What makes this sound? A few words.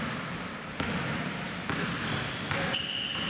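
basketball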